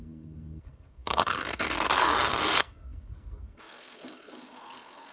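Abrasive cloth rubbed by hand over the rusty steel of an Estwing claw hammer, sanding it to 120 grit: a scratchy hiss in two stretches of one to two seconds each, the first louder. A faint low hum comes before the first stretch.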